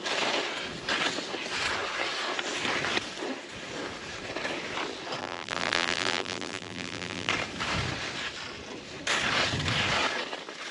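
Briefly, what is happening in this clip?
Skis scraping and carving across packed snow.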